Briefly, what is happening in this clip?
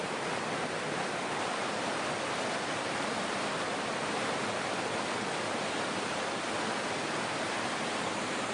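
Steady rush of a waterfall cascading down a rocky creek.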